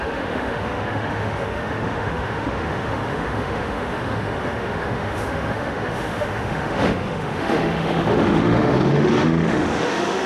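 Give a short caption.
Steel wheels of freight hopper cars rolling past on the rails, a steady rumble and clatter.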